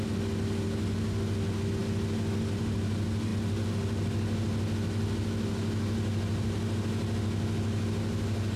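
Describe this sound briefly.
Cessna 172's piston engine and propeller droning steadily in flight, heard inside the cabin as an unchanging low hum over a noisy rush.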